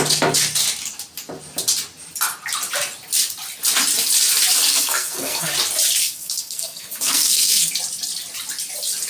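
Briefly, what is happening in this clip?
Water splashing and pouring in irregular bursts as a dog is washed by hand, with wet fur being rubbed in between.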